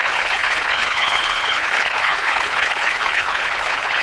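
Studio audience applauding steadily, with a short high tone about a second in.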